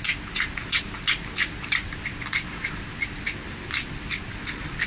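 Wet hands squeezing and smoothing minced meat along a metal skewer: faint, quick sticky smacks, about three a second.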